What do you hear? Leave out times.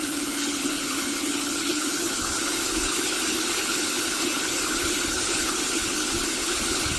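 A small 3D-printed Pelton-wheel hydro generator, a NEMA17 stepper motor used as a generator, spinning in the jet from a garden hose. It makes a steady hum over the hiss of spraying water while it is under load charging a phone.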